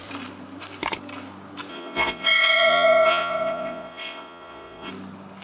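A bell-like chime struck once, ringing out and fading over about a second and a half, after a few faint clicks.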